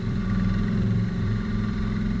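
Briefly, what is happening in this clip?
Avant 218 compact loader's engine running steadily as the machine works soil, with a low, even hum.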